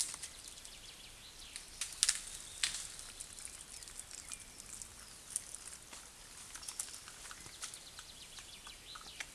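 Scattered clicks and knocks of red deer hooves stepping through wet forest litter and twigs, a few at a time at irregular moments, over a steady background hiss.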